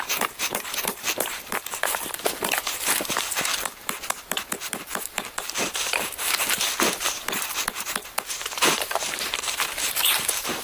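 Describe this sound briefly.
Axe chopping on wood: rapid, irregular sharp knocks as the points of wooden stakes are hewn on a chopping stump.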